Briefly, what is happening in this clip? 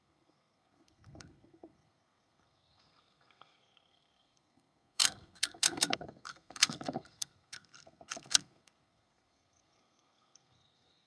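Mauser C96 (Broomhandle) pistol being loaded.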